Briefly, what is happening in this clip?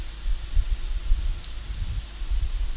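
Steady hiss of a desk microphone's background noise.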